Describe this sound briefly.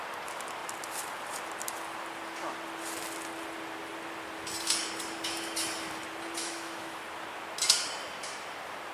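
Heavy galvanized-wire cattle panel clinking and rattling as it is wrestled by hand into position against metal T-stakes, with a few sharp metallic clinks.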